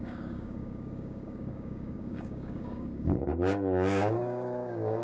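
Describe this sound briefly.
Acura Integra's four-cylinder engine running steadily.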